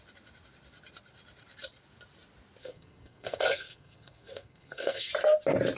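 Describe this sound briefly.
A hand-held rod rubbing and scraping over the thin sheet metal of a phonograph horn while its dents are pushed out.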